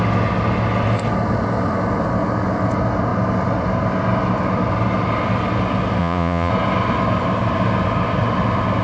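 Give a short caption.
Tugboat's diesel engine droning steadily as it pushes a barge, with a hum that holds the same pitch throughout.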